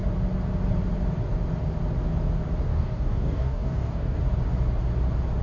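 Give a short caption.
Steady engine and road noise inside the cabin of a Ford Bronco accelerating to highway speed on oversized 315/70R17 tyres.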